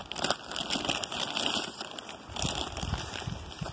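Irregular crinkling and crackling of a food wrapper being handled, with a few soft low bumps in the second half.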